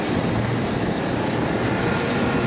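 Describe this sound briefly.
A vehicle's engine running steadily at cruising speed, its pitch drifting slightly up and down, under a constant rushing noise.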